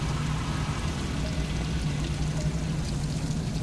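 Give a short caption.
Water running from taps into a stainless-steel trough sink as hands and faces are washed, over a steady low hum.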